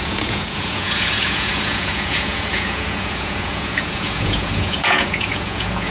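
Hot oil and fried garlic poured from a pan into a metal sieve, splashing and draining into the bowl beneath. About five seconds in, a single sharp knock sounds, metal against metal.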